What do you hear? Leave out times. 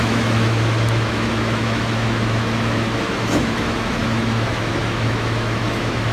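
New York subway train standing in the station, its air-conditioning and onboard equipment giving a steady hum under a rush of air.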